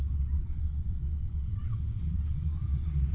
Glenshire, York, UK - Motorcycle Wheelie World Championship 2018...
Motorcycle Wheelie World Championship 2018 ... Elvington ... Standing Start 1 Mile ... open lavalier mics clipped to sandwich box ... positioned just back of the timing line finish ... blustery conditions ... all sorts of background noise ...